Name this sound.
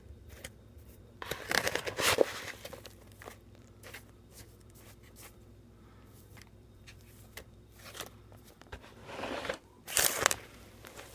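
rustling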